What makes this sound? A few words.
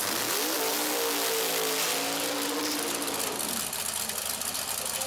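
dragster engine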